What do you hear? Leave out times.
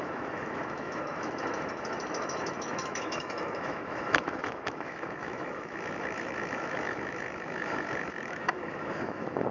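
Steady rush of wind and tyre noise from a road bike being ridden, picked up by a camera mounted on the bike.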